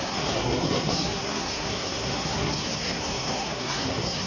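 Heavy rain pouring down steadily in a thunderstorm, with a few sharper splashes of drops now and then.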